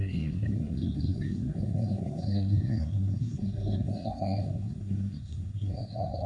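Small birds chirping and a dove cooing several times in the second half, over a steady low rumble.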